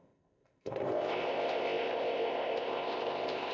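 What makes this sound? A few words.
drill press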